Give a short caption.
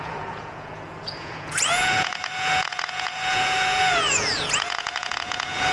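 Flywheel foam-dart blaster motors spinning up and down.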